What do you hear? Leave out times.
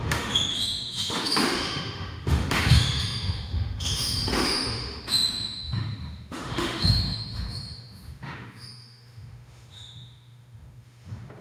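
Squash rally.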